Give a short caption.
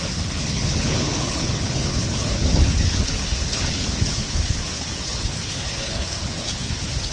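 Heavy rain pouring down in a continuous hiss.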